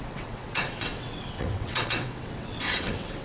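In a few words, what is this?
screwdriver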